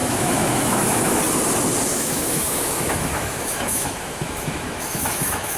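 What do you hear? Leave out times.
Class S9 diesel multiple unit running into the station.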